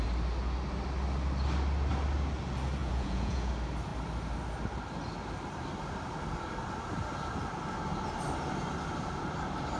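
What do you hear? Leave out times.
Melbourne A2-class tram approaching along the track, its traction motors humming and steel wheels running on the rails, with a few clicks over the rail joints.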